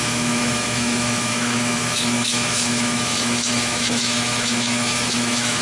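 Steady low electrical hum, with a few faint light clicks and rubs from a gloved hand working assembly lube onto the valve stems of an aluminum LS cylinder head.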